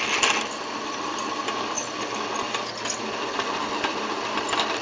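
Drill press running steadily as a twist drill bores into a steel part clamped in the drill press vise.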